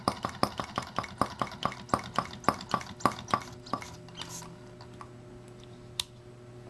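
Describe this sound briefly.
Miniature single-cylinder gasoline model engine, a Stirlingkit Benz R18, running with a fast, even firing beat and light metallic clatter.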